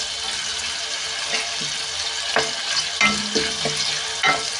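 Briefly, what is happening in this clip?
Sliced onions sizzling steadily in hot oil in a metal kadai.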